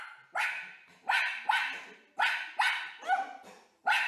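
A brown-and-white dog barking repeatedly at a plush toy dog, about eight loud barks at roughly two a second, each trailing off in room echo.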